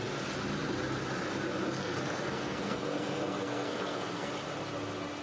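Street traffic passing on a slushy city road: vehicle engines and tyre hiss, swelling a little in the middle before easing.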